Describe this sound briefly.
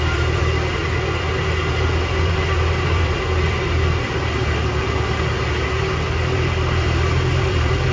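Steady diesel rumble of road-work machinery running.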